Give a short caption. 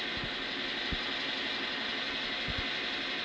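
A steady, loud rushing noise from a film clip's soundtrack played over the room's speakers.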